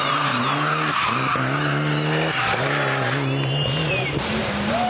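Rally car driven hard through a tight bend: the engine revs rise and fall with brief breaks for lifts and gear changes, and the tyres squeal.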